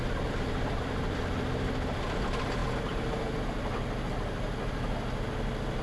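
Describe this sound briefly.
Diesel engine of a heavy truck-and-trailer running steadily under load up a gravel road, heard from inside the cab with tyre and gravel noise.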